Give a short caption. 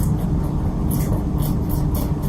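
Rabbits chewing leafy greens: a quiet, fast run of crisp crunching clicks.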